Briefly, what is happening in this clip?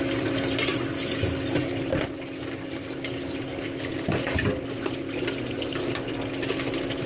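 Metal ladle stirring and turning cooked crablets in a stainless steel pot, with repeated clinks and scrapes of the utensil against the pot over a steady hum and light sizzling.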